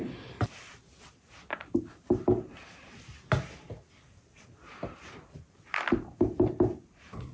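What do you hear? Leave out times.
A slotted metal ladle knocking against a metal colander and a hollowed pumpkin as cooked rice is scooped and tipped into the pumpkin: sharp knocks in small clusters of two to four, several times.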